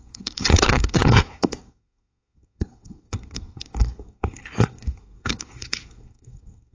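Crackling, rustling bursts of handling noise on the camera's microphone. The loudest stretch comes about half a second in, then scattered crackles and clicks follow until shortly before the end.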